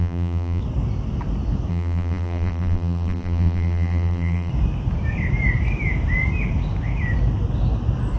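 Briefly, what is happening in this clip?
Steady low background rumble with small birds chirping in short twittering bursts.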